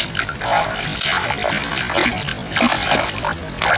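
A hooked fish thrashing at the surface of a pond, making irregular water splashes, the loudest near the end.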